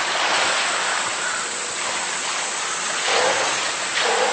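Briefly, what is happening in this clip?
Water splashing and streaming as a polar bear swims and hauls itself out of its pool.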